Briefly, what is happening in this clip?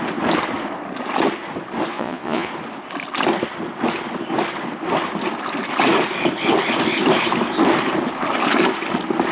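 A wooden plunger pushed up and down in a tall churn of milk, splashing and sloshing stroke after stroke as the milk is hand-churned to separate the butter.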